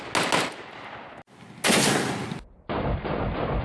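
Three rapid shots from a semi-automatic .308 rifle fitted with a compensator muzzle brake, each a sharp crack, dying away over about a second. After a sudden break there is a short burst of hiss, then a duller, muffled stretch of rapid gunfire.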